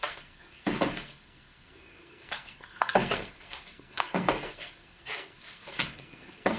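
Hard rubber squeaky dog ball squeaked over and over as a puppy jumps and bites at it, a string of short squeaks roughly one a second.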